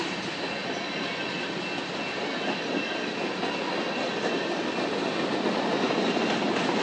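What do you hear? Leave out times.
Freight train cars rolling past, a steady rumble of steel wheels on rail with clickety-clack over the rail joints.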